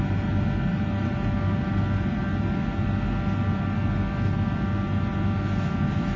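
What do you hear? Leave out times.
Steady drone of commercial kitchen ventilation.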